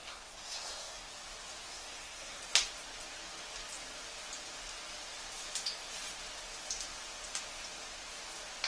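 Battered potato pakoras deep-frying in hot oil in a wok: a steady sizzling hiss with scattered pops and crackles, the loudest a sharp pop about two and a half seconds in, as more batter goes into the oil.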